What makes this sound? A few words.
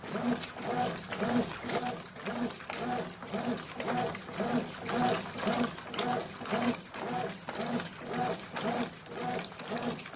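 washing machine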